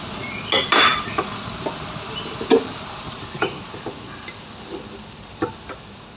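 A cooking pot and spatula knocking and clinking as stir-fried squid is scraped out of the pot onto a plate: a strong pair of knocks about half a second in, then a few lighter ones spaced out, dying away near the end.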